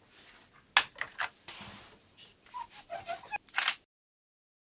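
Sharp clicks and light metal knocks from a metal front bezel being lifted off an old test set's CRT and a camera being handled, in two short clusters. The loudest clicks come just before the sound cuts to dead silence about four seconds in.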